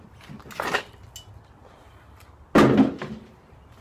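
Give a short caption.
Chunks of freshly cut firewood being lifted off a saw bench and tossed down, about ten heavy wooden knocks at uneven intervals.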